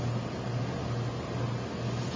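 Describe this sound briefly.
Industrial steam iron fed by a steam hose, pressing fabric.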